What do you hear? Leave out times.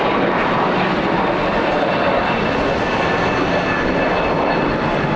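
An Airbus A321neo's jet engines at takeoff thrust during the climb-out, giving a steady loud roar.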